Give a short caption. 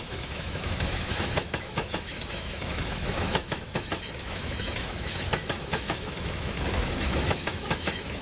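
Loaded covered hopper cars of a grain train rolling past, their steel wheels clacking over the rail joints in repeated sharp clicks over a steady rolling noise.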